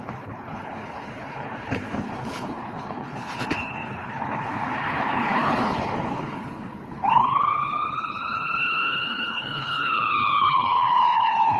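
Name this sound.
fire engine siren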